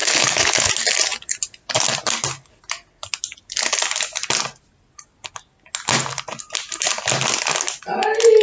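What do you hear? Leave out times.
Foil Doritos chip bag crinkling and crackling as it is handled and cut open with scissors, in irregular bursts with short pauses.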